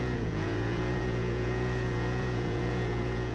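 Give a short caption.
Can-Am ATV engine running and revving.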